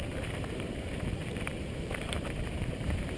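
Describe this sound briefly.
Wind rushing over a helmet-mounted GoPro during a fast downhill mountain-bike run, with the bike's tyres and frame rattling over a dirt and rocky trail.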